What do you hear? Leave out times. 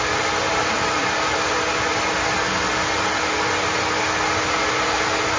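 Steady, even background hiss with a constant low hum.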